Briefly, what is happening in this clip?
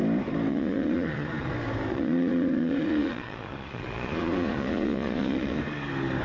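Off-road motorcycle engine at racing speed, revving up and dropping off again and again as the rider accelerates, shifts and backs off.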